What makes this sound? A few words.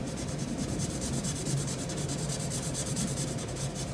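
marker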